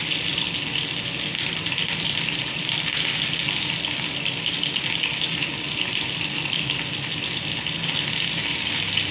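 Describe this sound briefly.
Hot oil sizzling in a stainless steel pot.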